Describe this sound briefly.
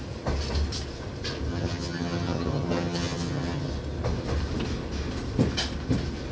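Passenger train carriage running on the rails, heard from inside: a steady low rumble with irregular clacks as the wheels pass over rail joints.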